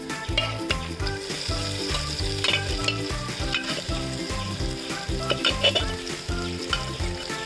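Cooked pork and its gravy sizzling as they land in a hot pan of fried onion masala, with a flat metal spatula scraping and clicking against the steel pot it is tipped from.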